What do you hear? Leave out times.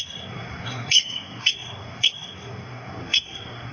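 Eurasian oystercatchers calling.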